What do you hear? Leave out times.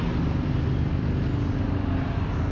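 Road traffic.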